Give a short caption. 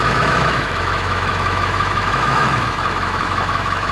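A 7.3 diesel pickup's engine running as the truck pulls away slowly.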